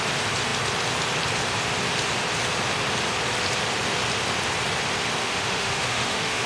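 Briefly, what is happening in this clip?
Steady heavy rain falling and splashing during a thunderstorm.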